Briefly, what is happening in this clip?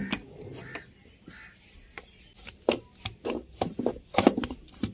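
Rolling pin rolling out paratha dough on a laminated tabletop: a steady run of irregular light knocks and taps as the pin rolls back and forth over the dough and board.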